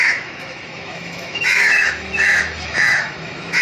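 Crows cawing: about five short harsh caws, one right at the start and four more in quick succession over the last two and a half seconds.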